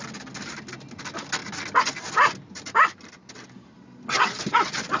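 Yorkshire terrier barking in short, high yaps at the moving windshield wipers that irritate her: a few sharp barks about one and a half and two and a half seconds in, then a quicker run of them near the end.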